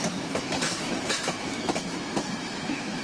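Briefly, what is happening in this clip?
Passenger coaches rolling past on the rails, their wheels clicking over the rail joints. The sound dies away gradually as the train draws off.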